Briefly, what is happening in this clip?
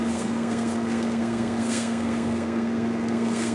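Steady hum and room noise of an indoor hall, with a few brief rustling sounds.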